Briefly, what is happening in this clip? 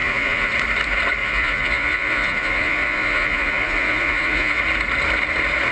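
Race car engine at racing speed, heard from inside the cockpit, its revs rising and falling again and again as it laps, under a steady loud rush of noise.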